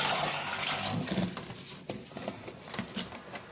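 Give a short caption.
Flexible aluminium foil duct being handled and pushed into place.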